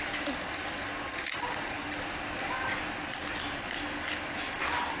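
Clear plastic snack packet crinkling in hand, with two sharp crackles, one about one and a half seconds in and a louder one near the end. Under it runs a steady low hum, with faint high chirps now and then.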